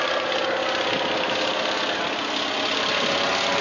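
Antonov An-2 biplane's nine-cylinder radial engine and propeller droning steadily as it passes overhead, growing a little louder near the end.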